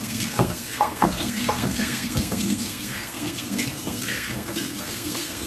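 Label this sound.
water tap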